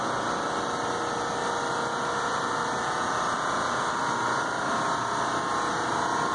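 Steady mechanical drone of large commercial split-system air-conditioning equipment with 100-ton compressors running in its equipment room, a faint steady hum riding on top.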